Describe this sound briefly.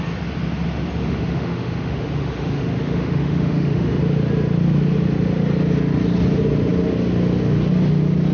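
Street traffic.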